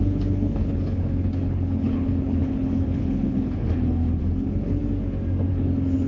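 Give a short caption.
Wheeled excavator's diesel engine running steadily under load, heard from the operator's cab, its tone wavering a little as the boom and bucket dig and lift soil.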